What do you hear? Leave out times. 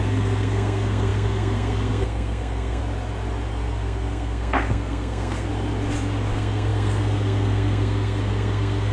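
Steady mechanical hum with a low drone, like a running fan.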